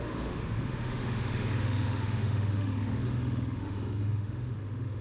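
A motor vehicle engine runs nearby as a steady low hum, with road noise that swells about one and a half seconds in and eases off near the end.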